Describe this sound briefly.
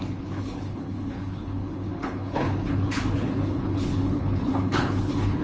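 A clear plastic water bottle being handled and drunk from: scattered short clicks and crinkles over a steady low hum.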